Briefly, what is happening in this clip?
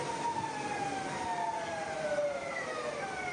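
Renfe Civia electric commuter train passing.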